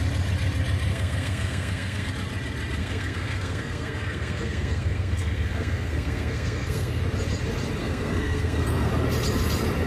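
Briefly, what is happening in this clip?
Amtrak passenger cars rolling past over a road crossing: a steady rumble of steel wheels on the rails.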